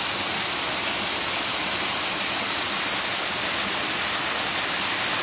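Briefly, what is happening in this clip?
Mountain stream running over rock slabs and small cascades: a steady, even rush of water.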